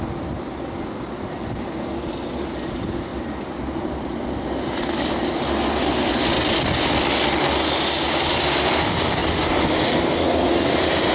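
A pack of 125cc two-stroke Rotax kart engines running at race speed as the karts pass close by. The sound builds to its loudest about 7.5 seconds in, drops a little a second later, and fades away near the end.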